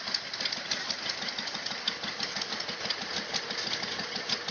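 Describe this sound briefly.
Small vintage single-cylinder stationary engines, among them a hopper-cooled Lister, running steadily with a fast, even knocking beat.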